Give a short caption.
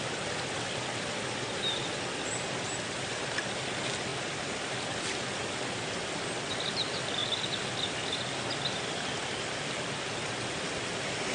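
Steady rushing of flowing water, an even hiss that holds its level throughout.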